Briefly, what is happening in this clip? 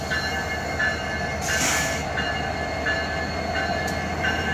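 EMD SD70ACe diesel locomotive passing close by at low speed, its two-stroke engine rumbling and growing louder.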